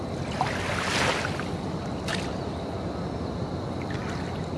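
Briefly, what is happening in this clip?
Gentle harbour waves lapping, a soft chapu-chapu.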